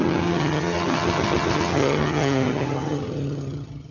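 Yamaha MT-15's 155 cc single-cylinder engine revved once through an aftermarket Akrapovič-style slip-on exhaust. The pitch climbs over about a second, holds high, then falls back toward idle near the end.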